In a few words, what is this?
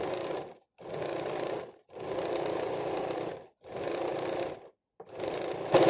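sewing machine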